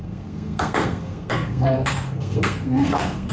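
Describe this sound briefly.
Table tennis rally: the plastic ball clicking off the rubber paddles and bouncing on the table, a rapid run of sharp ticks in quick alternation with short breaks between exchanges.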